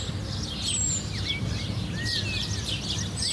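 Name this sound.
birds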